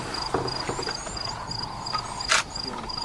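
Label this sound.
cricket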